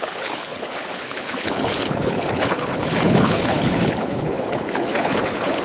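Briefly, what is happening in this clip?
Dog Bone Geyser in low eruption: hot water surging and splashing up out of its vent.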